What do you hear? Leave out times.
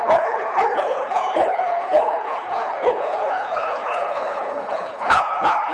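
Several dogs barking over one another without pause, a loud, dense chorus.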